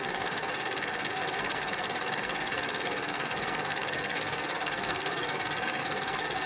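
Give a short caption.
A steady mechanical hum with a constant tone in it, unchanging in level.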